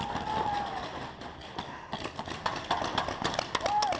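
Paintball markers firing: many irregular sharp pops from several guns at once, with distant voices shouting.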